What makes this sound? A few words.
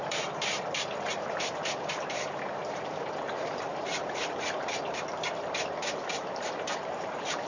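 brush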